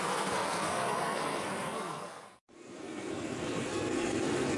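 Rushing floodwater, a steady loud rush of water noise. First it is water surging through a flooded house. After a brief drop to silence about two and a half seconds in, it is a swollen river in flood running fast over a submerged bridge.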